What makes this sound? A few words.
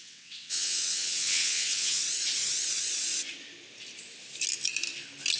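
spray can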